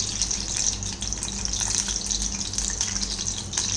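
Besan-battered tomato slice deep-frying in hot oil in a kadai: a steady sizzle with many small crackles.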